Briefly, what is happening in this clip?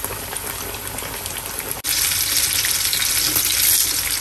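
Gram-flour-battered fish frying in shallow oil in a pan.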